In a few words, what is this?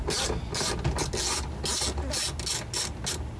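ratchet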